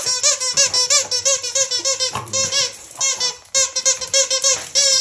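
Squeaker inside a large plush carrot dog toy being squeezed over and over: quick high squeaks, several a second, with a couple of short breaks.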